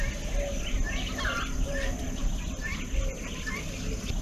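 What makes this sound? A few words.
bird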